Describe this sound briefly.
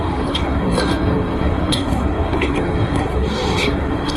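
Eating rice and curry by hand: fingers squishing rice through thin spinach curry gravy on a plate, with chewing and many small wet clicks, over a steady low hum.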